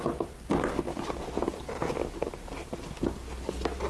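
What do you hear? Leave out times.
Gloved hands working cables, a plug connector and plastic parts under a motocross bike's rear subframe: irregular rustling and small clicks and knocks.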